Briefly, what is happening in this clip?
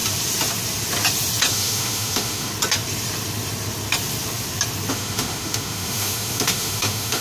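Chopped onion and sliced button mushrooms sizzling in a metal frying pan, stirred with a wooden spatula that knocks and scrapes against the pan at irregular intervals.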